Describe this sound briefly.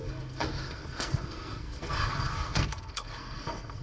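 Knocks and clicks of someone climbing onto a combine harvester's metal platform and opening and shutting its cab door.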